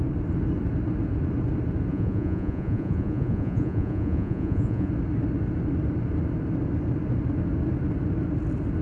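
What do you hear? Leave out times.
Steady, loud cabin noise of a Boeing 737-800 descending: a constant rumble of its CFM56 engines and airflow with a steady low hum. It is picked up through a window-mounted camera whose loose suction-cup mount makes the sound poor.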